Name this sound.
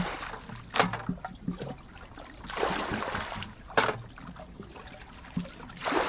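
water splash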